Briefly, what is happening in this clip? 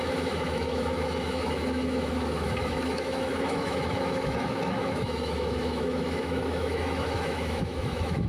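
Crawler excavator diesel engines running steadily under hydraulic load as the machines swing and dig, a low steady drone.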